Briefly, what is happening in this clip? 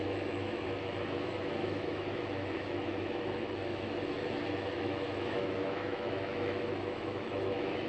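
Helicopter flying over, its engine and rotor giving a steady loud drone with a low pulsing beat.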